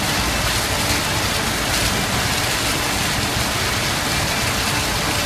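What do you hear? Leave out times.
Steady splashing of a rock fountain: water jets rising among upright flagstone slabs and falling back onto the stone.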